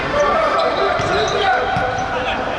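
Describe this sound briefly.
Futsal ball being kicked and bouncing on a hard indoor court, short sharp knocks scattered throughout, with players calling out to each other, all echoing in a large sports hall.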